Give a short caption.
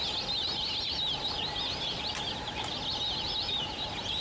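A flock of white-faced whistling ducks calling continuously: many overlapping high, thin whistles that swell and ease in waves.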